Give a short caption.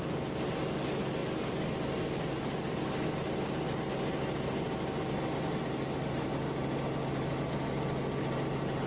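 Helicopter in steady flight heard from inside the cabin: a constant drone of engine and rotor with several unchanging hum tones.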